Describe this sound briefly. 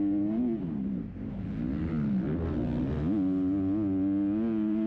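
Kawasaki KX250F 250cc single-cylinder four-stroke motocross bike racing, heard from on board, its engine pitch climbing and dropping again and again as the throttle is opened and closed and the rider shifts gears.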